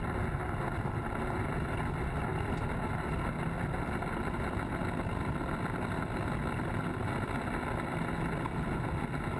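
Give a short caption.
Polaris RZR side-by-side driving at a steady pace over a dirt and gravel track: a loud, unbroken engine drone mixed with tyre and road noise, heard close up from the front bumper.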